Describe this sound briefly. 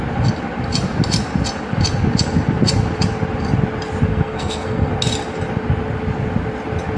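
Light metallic clicks and clinks as hexagonal steel studs are screwed by hand into a steel cutting-blade disc and knock against it, over a low rumble of handling.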